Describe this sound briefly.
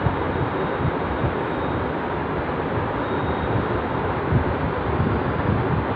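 Steady rushing background noise with no voice.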